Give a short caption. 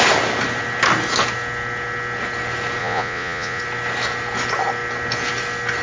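A radiator cap being turned off under a cloth.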